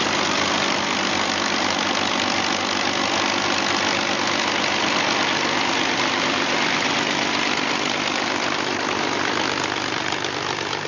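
Avro Lancaster bomber's four Rolls-Royce Merlin V12 engines running steadily as the aircraft taxis, a constant multi-engine propeller drone.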